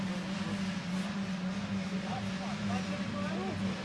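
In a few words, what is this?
car engine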